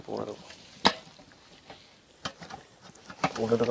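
Hands working wet masala paste into a whole raw chicken in a steel bowl: soft wet squelching and rubbing, with one sharp click about a second in and a few lighter ticks later.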